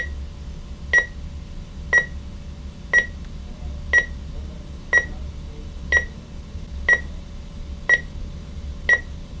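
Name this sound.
heart monitor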